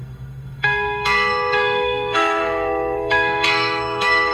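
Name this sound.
church bell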